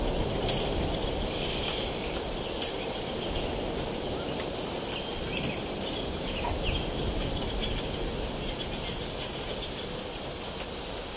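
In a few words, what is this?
thunder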